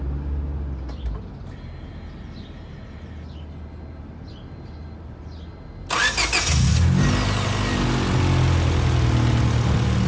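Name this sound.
car engine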